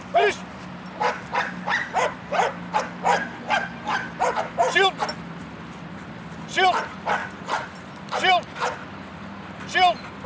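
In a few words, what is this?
dog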